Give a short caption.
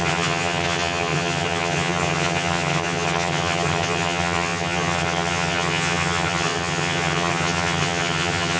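Small rice combine harvester running steadily while harvesting rice: a constant low engine drone under an even mechanical rush from its cutting and threshing gear.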